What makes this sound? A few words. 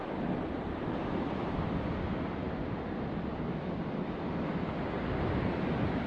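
ocean waves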